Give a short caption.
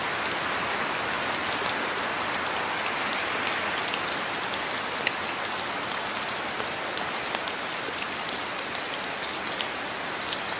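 Steady rain falling.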